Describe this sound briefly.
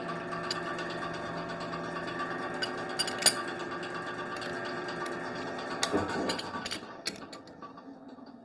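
Boye & Emmes 16-inch lathe running steadily with a few clicks and knocks.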